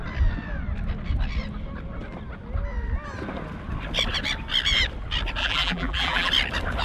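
Large birds giving loud, harsh honking calls in quick succession, starting about three and a half seconds in, over fainter chirps of small birds.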